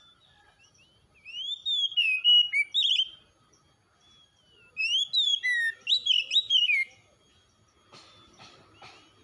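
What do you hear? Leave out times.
Oriental magpie-robin singing.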